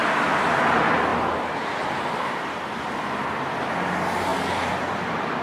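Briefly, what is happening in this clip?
City road traffic.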